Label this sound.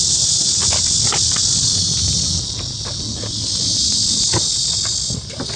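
insects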